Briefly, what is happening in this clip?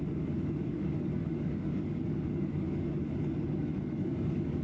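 Steady cabin noise inside a Boeing 737-800 taxiing, its CFM56-7B engines at idle: an even low rumble with a faint high whine held on one pitch.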